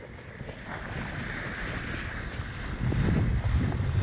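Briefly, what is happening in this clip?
Wind buffeting the microphone over water rushing under a kiteboard.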